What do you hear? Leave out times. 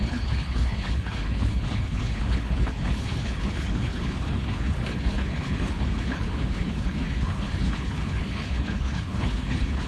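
Steel wheels of a passing freight train's covered hoppers and refrigerator boxcars running over the rails, a loud steady low noise.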